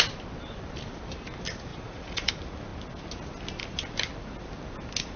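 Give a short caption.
Scattered sharp plastic clicks and taps of felt-tip pens being handled and a pen cap pulled off.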